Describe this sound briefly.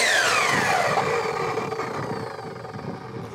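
Miter saw cutting through a plastic garage floor tile.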